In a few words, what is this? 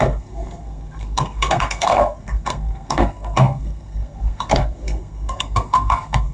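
knitting needles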